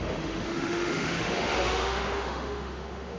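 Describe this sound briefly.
A motor vehicle driving past on a paved road.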